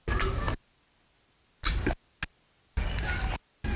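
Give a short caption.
A man chewing areca nut with betel leaf close to the microphone: crunching and sharp clicks in short bursts, broken by sudden silences.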